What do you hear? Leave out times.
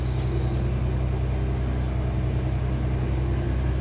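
KiHa 11 diesel railcar's engine running steadily with a low hum as the railcar moves along the track.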